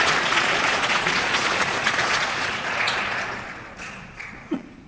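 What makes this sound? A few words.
applause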